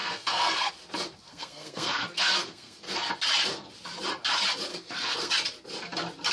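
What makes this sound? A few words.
hand plane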